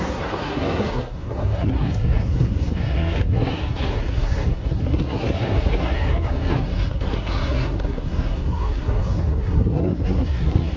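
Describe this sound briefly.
Snowboard sliding and carving down a groomed slope.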